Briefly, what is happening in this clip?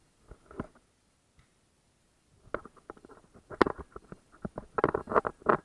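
Footsteps crunching and scraping on a rubble-strewn concrete floor, with the rustle and knock of carried gear. They come in three irregular bursts of movement with short pauses between.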